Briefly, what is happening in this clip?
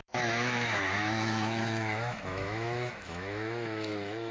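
Tuned two-stroke scooter engines revving hard off-road, a buzzing whine that repeatedly climbs in pitch and falls back as the throttle is opened and closed.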